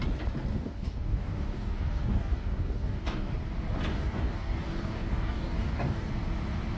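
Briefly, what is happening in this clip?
Komatsu PC220LC track excavator's diesel engine running under load, with a hydraulic whine that shifts in pitch as the boom and bucket move.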